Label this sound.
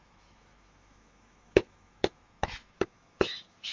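footsteps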